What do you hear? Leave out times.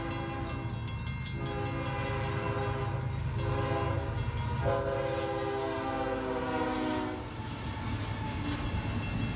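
Grade-crossing bell ringing steadily while an approaching freight train's locomotive air horn sounds a series of long chime blasts.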